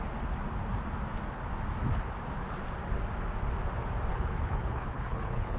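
Steady outdoor background noise, mostly a low rumble with no single clear source.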